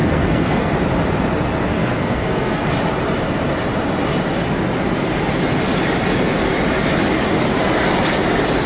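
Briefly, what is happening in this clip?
Boeing 757-200F freighter's twin turbofan jet engines roaring through the landing, with a high whine that falls in pitch as it comes in to touch down. After touchdown the roar grows louder and pulses unevenly as the jet rolls out on the runway.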